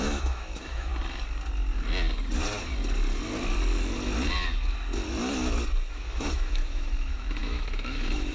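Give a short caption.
Dirt bike engine revving up and down continually while riding a bumpy singletrack, with clattering knocks from the bike over the rough trail and heavy wind rumble on the microphone.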